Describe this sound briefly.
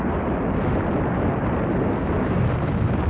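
Steady rushing wind buffeting the microphone of a camera carried by a skier moving downhill, mixed with the hiss of skis sliding over groomed snow.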